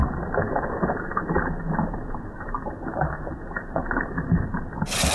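Boiling caramel in a pan, heard slowed down and lowered in pitch by slow-motion playback: faint scattered pops and clicks at first. About five seconds in a short hiss is followed by a louder, steady sizzling as cold cream is poured into the hot caramel.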